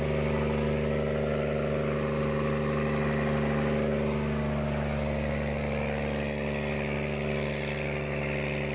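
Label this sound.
tractor engine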